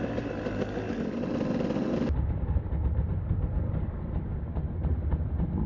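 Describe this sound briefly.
Dirt bike engine running and revving up and down as the bike is ridden, heard close up through a camera's onboard mic.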